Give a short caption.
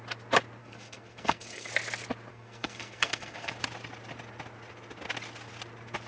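Paper towel rubbing and scrubbing the plastic cover of a Singer Simple sewing machine, cleaning off grime, in irregular scratchy strokes with scattered knocks of the plastic shell being handled. A steady low hum underneath.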